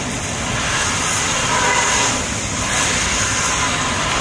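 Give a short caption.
A car stuck on an icy hill spinning its tyres on the ice, a hissing whir that swells and falls in pitch as the engine is revved.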